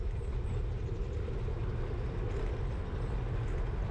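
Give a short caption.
Wind buffeting a bicycle-mounted camera's microphone while riding, with steady tyre and road noise.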